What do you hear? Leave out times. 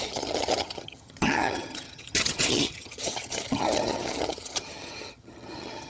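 Crinkling and rustling as hands handle a small plastic packet of tinder and dry twigs while building a campfire lay.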